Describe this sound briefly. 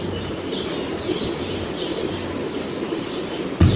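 Pieces of log tossed down onto the ground, landing with about five sharp wooden knocks, the first the loudest.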